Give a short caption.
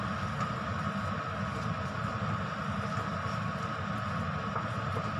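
A steady machine hum throughout, with a few faint knocks of a wooden spatula against a stainless steel pot as thick glutinous-rice mixture is stirred.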